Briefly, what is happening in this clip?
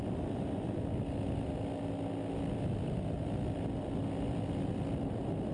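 Paramotor (backpack propeller engine) running loudly and steadily in flight.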